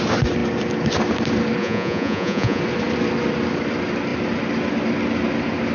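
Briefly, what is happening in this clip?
A steady machine hum.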